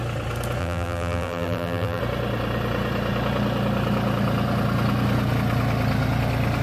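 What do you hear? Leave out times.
Deutz-Fahr tractor's diesel engine running under load as it pulls a disc plough through hard soil, a steady low drone.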